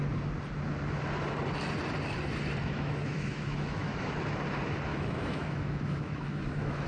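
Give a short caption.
Sea surf washing against the shore, with wind on the microphone and a steady low hum underneath.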